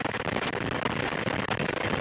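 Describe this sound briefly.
Helicopter in flight heard from inside the cabin: steady loud rotor and engine noise with a faint steady whine.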